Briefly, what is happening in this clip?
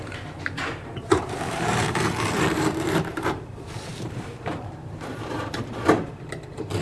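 Carpet knife cutting and scraping through stair carpet along the wall edge, in scratchy strokes with many small clicks and knocks as the carpet is trimmed and pressed in by hand.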